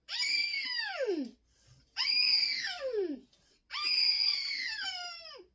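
Three high-pitched vocal squeals, each sliding down in pitch over a second or so, with short pauses between them.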